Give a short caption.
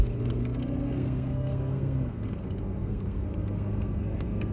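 Car engine and road rumble heard from inside the cabin while driving.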